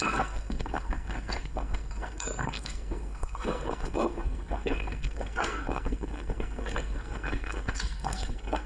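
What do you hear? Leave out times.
Close-miked eating of boiled dumplings: biting and chewing with irregular wet mouth clicks and smacks, over a steady low hum.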